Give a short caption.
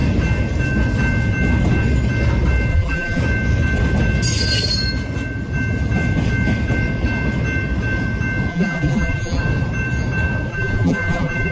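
BNSF intermodal freight train, flatcars loaded with highway trailers, rolling through a grade crossing: a steady rumble of steel wheels on rail, with steady high-pitched tones held over it throughout.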